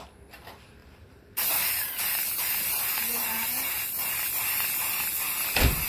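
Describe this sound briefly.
Aerosol can of yellow spray paint hissing as a first coat goes onto a metal license plate.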